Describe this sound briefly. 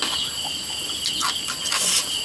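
Steady high-pitched drone of insects, holding at several pitches at once. It is broken by scattered short smacks and clicks of a person eating: chewing meat and sucking it off a bone.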